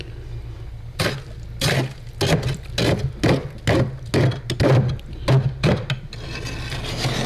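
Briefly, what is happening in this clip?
A metal spoon scraping and digging into thick freezer frost.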